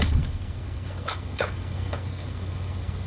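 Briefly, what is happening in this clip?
Camera gear and packaging being handled by hand: irregular sharp clicks, taps and small knocks.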